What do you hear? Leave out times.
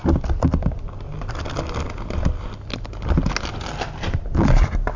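Clear slime full of small foam beads being squeezed and kneaded by hand, giving a dense, irregular run of crackles and crunches.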